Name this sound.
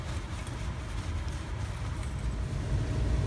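ambience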